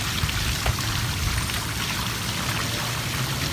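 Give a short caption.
Steady rush of water from a small waterfall at a lake, with scattered small ticks and drips.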